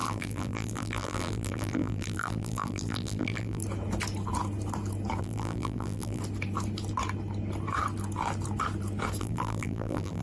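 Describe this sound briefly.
Close-up mouth sounds of chunks of chalk being bitten and chewed: many small, crisp, dry crunches in irregular clusters, over a steady low hum.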